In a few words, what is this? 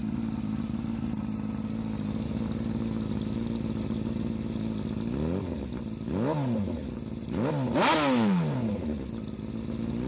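motorcycle engine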